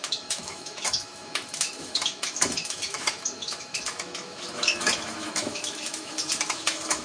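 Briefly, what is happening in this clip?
A chicken tender being rolled and pressed by hand in dry flour in a stainless steel bowl: soft patting and rustling with irregular light clicks.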